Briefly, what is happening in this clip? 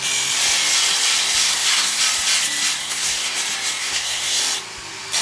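Angle grinder with a sanding disc grinding welded steel on a car fender, the disc rasping over the metal to rough in the shape. It lifts off the panel in several short breaks.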